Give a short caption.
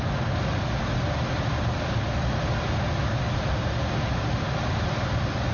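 Furnace blower fan running and moving air: a loud, steady rushing with a low hum under it, starting up just as the sound begins. It is the blower, which had not been running, working again after the repair.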